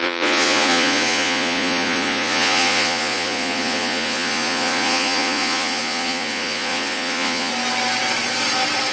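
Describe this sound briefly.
Portable table saw ripping a poplar board lengthwise with its blade tilted to a 5-degree bevel: a steady, loud cutting noise over the motor's hum.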